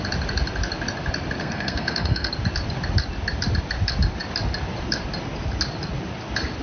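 Wind buffeting the microphone: an uneven, gusty low rumble. Faint steady high tones and scattered clicks thin out about halfway through.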